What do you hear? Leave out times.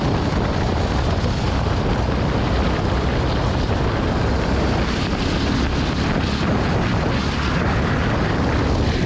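Racing go-kart engine running hard at speed, under a dense rush of wind and road noise.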